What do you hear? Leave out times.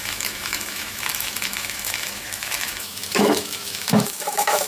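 Fried rice sizzling in a non-stick frying pan as it is stirred and turned with a wooden spatula.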